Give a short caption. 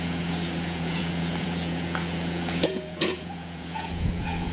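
A steady low mechanical hum runs throughout.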